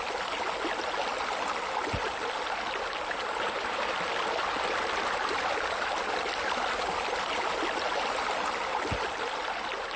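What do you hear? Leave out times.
Steady rush of water from a rock waterfall spilling into a pool.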